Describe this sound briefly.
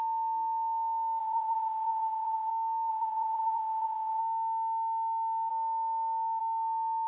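A long, steady censor-bleep tone: one unbroken beep at a single pitch, laid over and masking the speech.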